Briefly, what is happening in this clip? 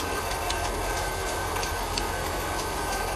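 Paducah & Louisville freight train rolling along with a steady loud rumble.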